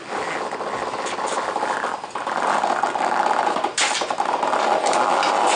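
Steel tube frame and knobby tyres of a homemade go-kart scraping and grinding on the concrete floor as the kart is rocked back up from lying on its side. The sound grows louder, with a click about three and a half seconds in and a heavy knock at the very end as it comes down.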